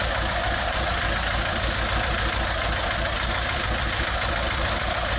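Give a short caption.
Small tractor engine idling steadily with a fast, even chugging knock, running a trailed round-bale wrapper.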